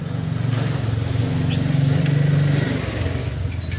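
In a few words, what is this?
rumble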